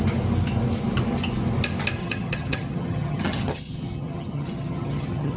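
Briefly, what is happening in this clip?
Metal ladle clinking against an aluminium pot while pakoras are stirred into kadhi.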